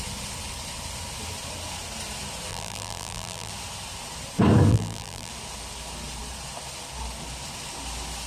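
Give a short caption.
Chopped purslane and garlic sizzling steadily in a little oil in a pot.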